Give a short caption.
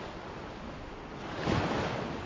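Small waves washing in at the shoreline, about four swells that rise and fade, with wind on the microphone.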